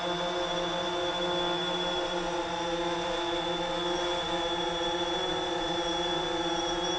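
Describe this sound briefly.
Quadcopter drone hovering, its motors and propellers making a steady hum with a thin high tone on top that holds constant in pitch and level.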